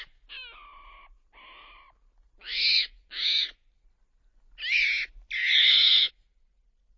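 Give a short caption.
A series of about seven short, shrill animal calls with near silence between them, some with a quick wavering pitch.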